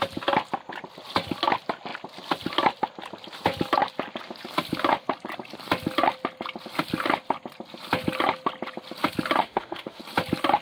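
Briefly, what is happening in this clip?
Hydraulic ram pump running: its waste valve clacks shut in a steady repeating beat, each stroke sending a spurt of water splashing out onto the ground.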